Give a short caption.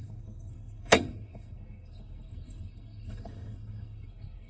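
Ignition key and switch clicks at a Volkswagen Beetle's dashboard.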